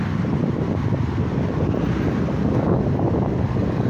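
Wind buffeting the microphone of a slowly moving motorcycle, over a steady low rumble of engines in slow traffic.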